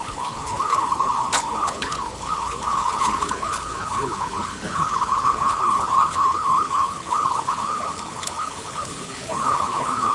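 A chorus of caged zebra doves (perkutut) cooing, with many overlapping rolling coos and no break. A few sharp clicks cut through it.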